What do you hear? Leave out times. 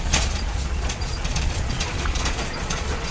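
Shopping cart rolling over a concrete floor, its wire basket and wheels rattling in a steady run of small clicks over a low steady hum.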